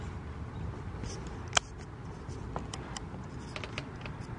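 Steady low background hum, with one sharp click a little under two seconds in and a few fainter ticks after it.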